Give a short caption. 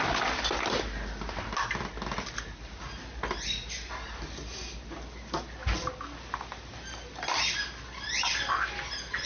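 Plastic eggs being handled and opened.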